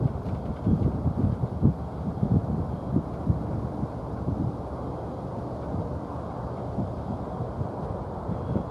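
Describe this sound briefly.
Outdoor noise of construction machinery with indistinct voices.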